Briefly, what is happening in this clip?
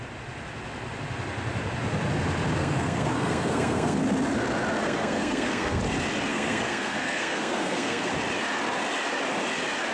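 Container freight train hauled by an FS E.652 'Tigre' electric locomotive passing close at speed.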